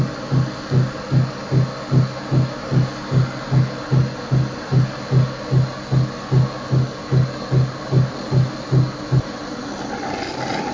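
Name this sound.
coffee machine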